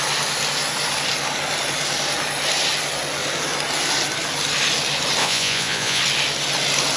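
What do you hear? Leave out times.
IK Foam Pro 2+ hand-pump foam sprayer, fitted with its dry-foam pickup tip, hissing as it sprays thick foam onto a car panel. The spray is steady.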